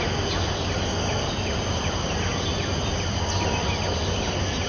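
Steady chorus of insects, a high shrill buzzing that swells and fades, over a low steady rumble.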